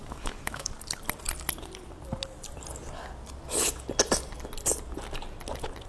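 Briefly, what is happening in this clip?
Close-miked chewing and biting of slippery wide flat noodles and squid in a thick sauce, a steady run of small wet clicks.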